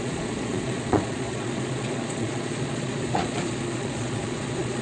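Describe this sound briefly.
Hot oil sizzling steadily as flour-dusted cassava balls deep-fry in a pan, with a few light knocks of a cooking utensil against the pan.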